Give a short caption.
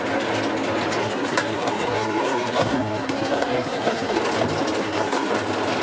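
Shred-Pax G-12 secondary grinder running steadily on its 100-hp three-phase electric motor, with a steady hum and a dense rattle of tire chips being fed in and ground.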